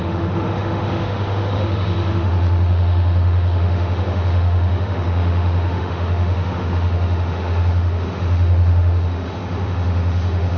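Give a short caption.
Several diesel-electric locomotives, a QR National unit leading streamliner diesels, working a freight train up the grade. A deep, pulsing engine throb grows steadily louder as they approach and pass.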